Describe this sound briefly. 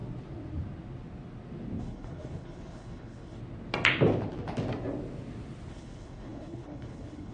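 Pool balls being struck.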